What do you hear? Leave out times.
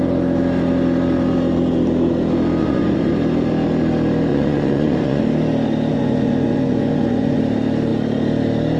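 Can-Am Outlander 450 ATV's single-cylinder engine running steadily as the quad is ridden along a trail, its pitch rising and falling gently with the throttle.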